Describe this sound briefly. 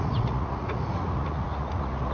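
Hands fitting a motorcycle footpeg onto its mount.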